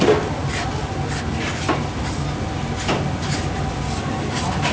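Ground beef being pressed by gloved hands into a stainless-steel ring mould to shape a burger patty: irregular soft knocks and squishes as the meat and ring are pushed against the board, the loudest just after the start. A steady low hum runs underneath.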